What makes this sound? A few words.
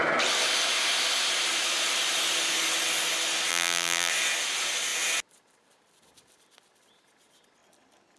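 angle grinder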